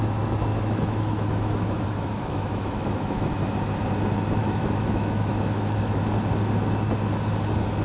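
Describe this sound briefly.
Motorcycle engine running on the move under a steady rush of wind and road noise.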